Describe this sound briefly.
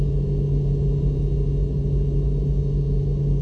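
Rolls-Royce Tay 620 turbofans of a Fokker 70 running steadily at low taxi power, heard inside the cabin: a steady loud drone with a low hum and a higher steady tone over it.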